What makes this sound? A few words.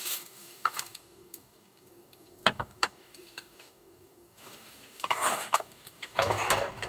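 dishes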